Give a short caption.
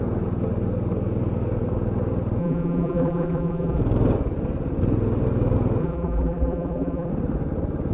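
Baja 200 motorbike engine running while riding over rough dirt.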